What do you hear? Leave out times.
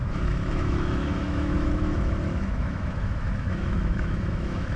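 Dirt bike engine running as it is ridden, its pitch rising and falling with the throttle and gear changes.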